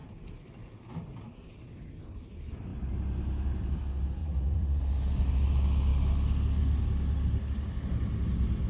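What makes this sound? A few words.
dump truck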